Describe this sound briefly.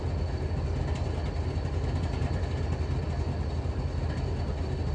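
Diesel-electric freight locomotive idling with a steady low rumble.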